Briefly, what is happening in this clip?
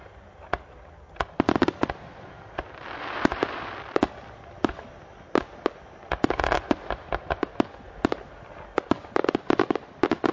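Fireworks display: many sharp bangs of aerial shells bursting, some coming singly and some in quick clusters of several.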